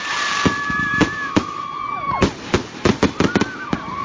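Fireworks going off: a rapid series of sharp bangs and crackles mixed with long whistling tones, each held for a second or more before falling in pitch as it dies out. A new whistle starts near the end.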